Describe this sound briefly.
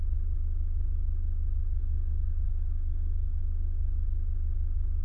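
Steady low rumble of a vehicle idling, picked up through a hood-mounted camera.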